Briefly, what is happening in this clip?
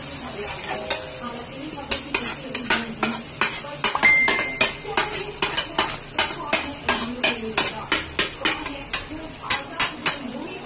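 A metal slotted spatula scraping and clinking against a metal wok in quick repeated strokes as chopped vegetables are stir-fried.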